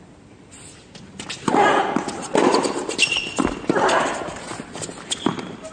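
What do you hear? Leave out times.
Tennis rally on an indoor court.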